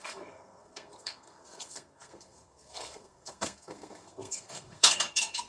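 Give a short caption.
A hanging punching bag being unhooked from its ceiling chain and set down on a concrete floor: scattered clicks, rattles and knocks.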